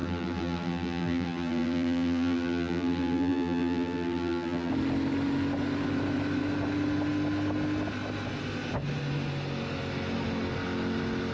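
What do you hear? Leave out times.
Royal Enfield Shotgun 650's 648 cc parallel-twin engine pulling away and accelerating.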